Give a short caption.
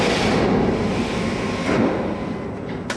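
Sonic Boom drop ride's pod falling down its 360 ft tower into the air-brake tube.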